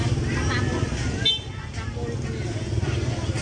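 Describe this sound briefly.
Market ambience: several people talking in the background over a steady low motor rumble from passing or idling traffic.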